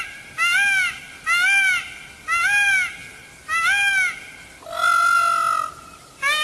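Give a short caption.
Peacock (Indian peafowl) calling loudly.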